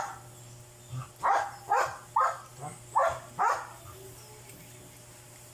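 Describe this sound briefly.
A dog barking in three bouts of quick, short barks with pauses between.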